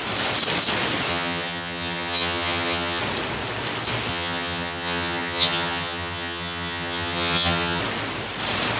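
T.R. Cadman & Sons 'Bengall' hollow-ground straight razor cutting through lathered stubble: a series of short, crisp, scratchy strokes, about one a second, each lasting a fraction of a second.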